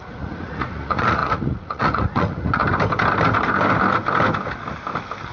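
A diver hitting the pool in a manu jump: a splash about a second in, then several seconds of churning, spraying water.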